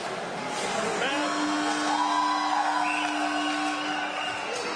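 Ice hockey play on a rink: sharp knocks of sticks, puck and boards, with voices calling over them and a long held tone in the middle, cutting off suddenly near the end.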